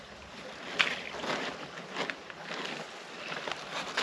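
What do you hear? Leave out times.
A folding boat's ribbed hull being stood up and unfolded by hand: irregular knocks, clicks and rustles of the panels flexing and shifting.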